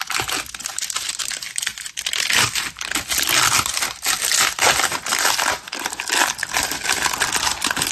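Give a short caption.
Trading cards and their pack wrapper rustling and crinkling as they are handled on a table.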